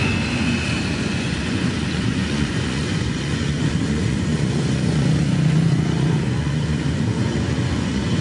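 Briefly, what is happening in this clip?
Diesel engines of single-drum road roller compactors running steadily as the rollers drive over loose gravel road base.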